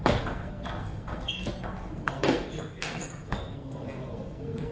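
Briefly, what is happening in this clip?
Table tennis rally.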